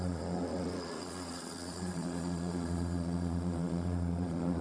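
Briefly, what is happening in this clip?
Hull Trains Class 180 diesel multiple unit running slowly alongside the platform, its underfloor diesel engines droning steadily with a thin high whine above them.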